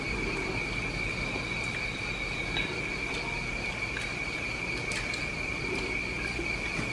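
A faint, steady, high-pitched insect trill, with a few soft clicks of chopsticks against rice bowls.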